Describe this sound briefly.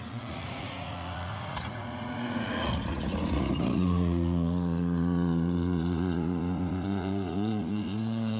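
Rally cars' engines revving hard at full throttle, the pitch climbing and dropping through gear changes. Several separate car passes are cut together one after another.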